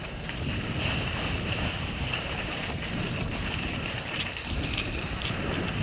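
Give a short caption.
Santa Cruz Tallboy LT mountain bike rolling over a sandy, gravelly dirt trail: a steady rumble of tyre and wind noise on the camera microphone, with scattered clicks and rattles from the bike.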